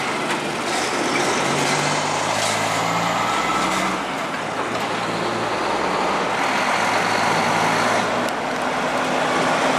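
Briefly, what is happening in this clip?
Heavy diesel trucks (semi-trailers and road trains) passing close by one after another, with engine noise and tyre noise swelling and easing as each goes by.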